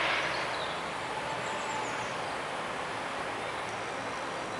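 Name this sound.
sheep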